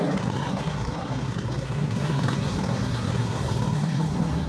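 Street stock demolition derby cars' engines running loudly at low revs, with the pitch rising a little about two seconds in as an engine is revved.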